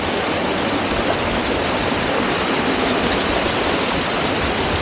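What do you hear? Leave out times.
Steady rushing hiss of water from a waterfall and rocky creek, even and unbroken.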